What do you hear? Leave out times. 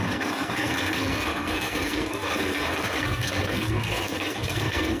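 Short plastic-bristled hand broom sweeping a damp concrete floor in quick repeated scratchy strokes.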